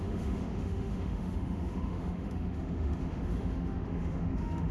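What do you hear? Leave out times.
Cabin noise of a Scania K230UB city bus on the move: its diesel engine running with road noise, the engine note shifting up and down with speed. A few brief knocks and rattles come through.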